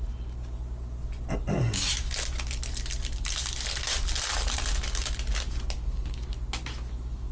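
A foil trading-card pack being torn open and crinkled by hand, in two spells of crackling: a short one about one and a half seconds in and a longer, louder one around three and a half to four and a half seconds in.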